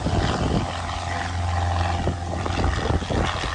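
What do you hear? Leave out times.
Single-engine Cessna's piston engine and propeller droning steadily as the plane flies past low overhead, with rough gusts of wind on the microphone.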